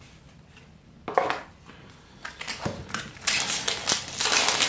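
Foil wrapper of a Magic: The Gathering booster pack crinkling as it is handled and torn open. There is a short rustle about a second in, then a longer run of loud crinkling over the last couple of seconds.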